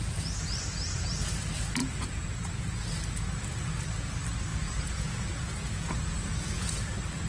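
Outdoor ambience: a steady low rumble under a thin, steady high insect drone, with four quick falling chirps about half a second in and a single sharp click about one and a half seconds in.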